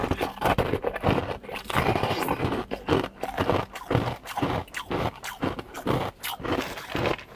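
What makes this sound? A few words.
ice chewing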